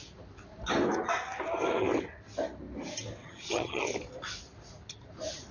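Close-up eating sounds of a man chewing and smacking on a mouthful of broken rice and grilled pork, in irregular bursts with short wet clicks. There are louder, mumble-like stretches about a second in and again around four seconds in.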